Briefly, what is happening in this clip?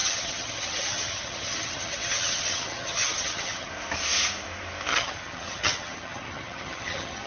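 Sugary sauce sizzling in a frying pan, a steady hiss over a low hum.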